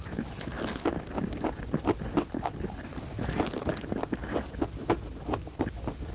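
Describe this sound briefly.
Close-miked crunching and chewing of crumbled chalk: a dense, irregular run of crisp crackles.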